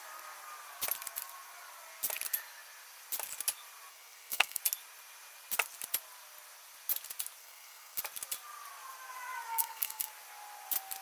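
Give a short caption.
Valve springs being fitted to an aluminium LS cylinder head with a hand lever-type valve spring compressor: metal clicks and clinks of the tool, springs, retainers and keepers.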